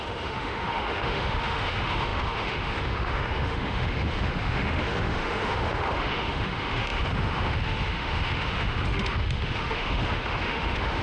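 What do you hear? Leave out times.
Mountain bike rolling on a gravel track, with wind buffeting the microphone and tyre crunch.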